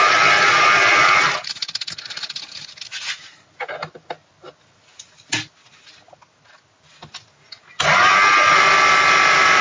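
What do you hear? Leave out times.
Proxxon PD 250/e mini lathe running, with a steady whine, while a boring tool cuts a pocket in a steel disc.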